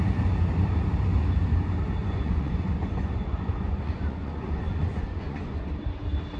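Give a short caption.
Hyundai Rotem EMU900 electric multiple unit accelerating away from a station. Its traction motors give a whine that rises in pitch as it gathers speed, over heavy wheel-on-rail noise.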